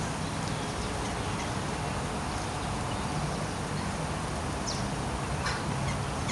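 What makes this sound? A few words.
outdoor ambience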